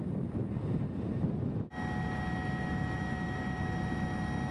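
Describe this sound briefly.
Helicopter turbine engine and rotor running loud, heard from the helipad as it lifts off and hovers.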